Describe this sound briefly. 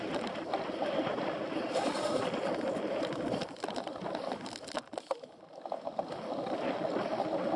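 Cyclocross bike being raced over rough ground, heard from a camera mounted on the bike: a rough rushing noise of tyres and rattling drivetrain that swells and dips as the terrain changes.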